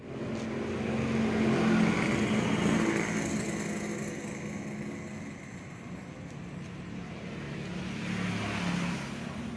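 Motor vehicle engine running past on the road, growing louder about one and a half seconds in and again near the end as traffic goes by.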